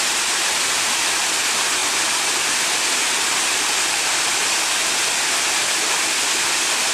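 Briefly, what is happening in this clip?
Water tumbling down a stepped stone garden waterfall into a pond: a steady, even hissing rush with little low rumble.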